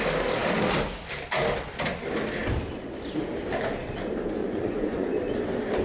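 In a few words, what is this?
impacts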